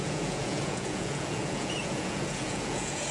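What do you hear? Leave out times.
Hot-air butterfly popcorn popping machine and its conveyor line running: a steady mechanical hum and rushing noise from the running machinery, with faint scattered ticks.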